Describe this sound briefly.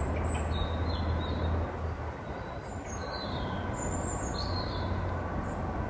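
Wild birds chirping, with short high calls scattered throughout, over a low steady rumble.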